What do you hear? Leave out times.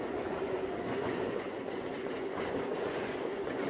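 CBTU Série 900 electric multiple unit running along the line, heard from aboard the car.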